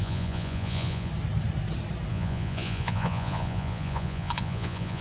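Two short high-pitched squeaks, about three and four seconds in, with a few faint clicks, over a steady low hum like a running engine.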